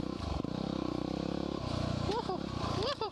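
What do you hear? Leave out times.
Yamaha WR250R's 250 cc single-cylinder four-stroke engine running under throttle on a dirt trail, with wind noise.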